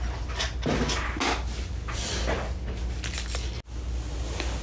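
Handling noises of tools and parts on a table: two light knocks about a second in, then soft rustling and shuffling, over a faint steady low hum.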